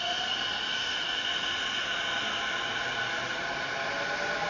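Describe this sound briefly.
JR East E233 series motor car's VVVF inverter and traction motors pulling away from a station stop.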